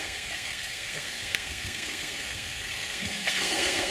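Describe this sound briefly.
African bush elephants drinking at a waterhole: quiet splashing and trickling as their trunks stir and draw up water, over a steady hiss, with a few louder splashes.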